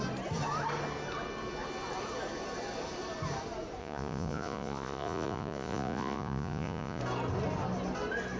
The first day at school is very important in Armenia. It's a local festivity. During this morning and before the first hour in class, young students proclaim speeches.